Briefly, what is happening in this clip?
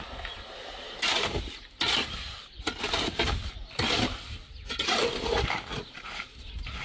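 Pick and shovel chopping and scraping into a heap of earth.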